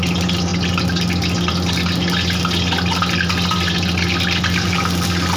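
Hot oil sizzling and crackling in a wok as a dried red chili fries in it. A steady low hum runs underneath.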